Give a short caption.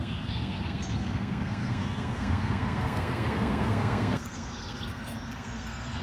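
Outdoor ambience: a steady low rumble with faint scattered bird chirps.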